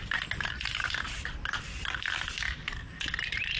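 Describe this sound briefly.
Aerosol spray can of maroon paint hissing in many short bursts as a guide coat is dusted onto primed car bodywork.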